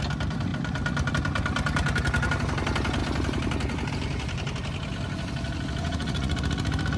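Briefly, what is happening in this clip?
Small farm tractor engine running steadily under load while hauling a loaded trailer through mud, its rapid firing pulses swelling and easing in loudness a few times.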